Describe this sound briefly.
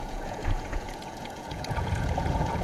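A scuba diver's exhaled bubbles from the regulator, heard underwater.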